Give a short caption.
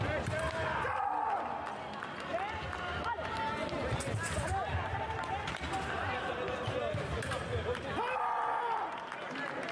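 Indistinct voices in a large fencing hall, with sharp thuds and clicks of fencers' footwork on the piste.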